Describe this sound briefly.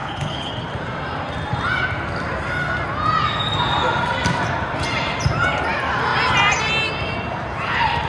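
Indoor volleyball play in a large hall.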